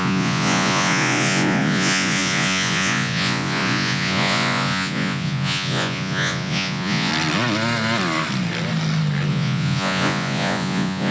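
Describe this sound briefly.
Yamaha YZ250F 250cc four-stroke motocross bikes being revved hard on and off the throttle as they jump and corner. The engine pitch climbs and drops again and again, and more than one bike is heard at once.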